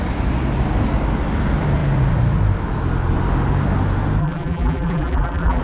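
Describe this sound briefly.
Road traffic.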